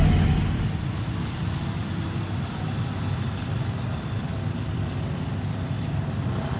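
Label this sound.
truck engine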